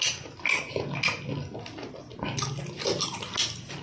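A person eating close to the microphone: wet chewing and lip-smacking, a string of sharp smacks at an uneven pace, about two a second.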